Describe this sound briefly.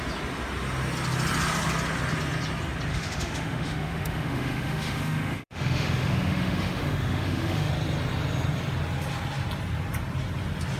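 Steady low rumble of road traffic, motor vehicle engines running nearby.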